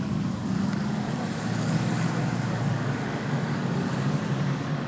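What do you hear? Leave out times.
Holden Commodore SS V8 with a Borla exhaust, droning steadily while it is driven, heard from inside the car together with tyre and wind hiss.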